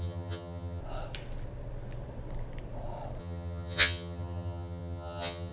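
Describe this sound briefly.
Shellfish claw shells being cracked and picked apart by hand: scattered crisp clicks and snaps.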